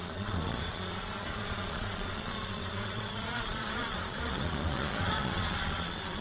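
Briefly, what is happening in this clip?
DJI Phantom quadcopter's electric motors and propellers whirring, heard from the drone's own camera, the pitch wavering up and down as the throttle changes while it descends to land.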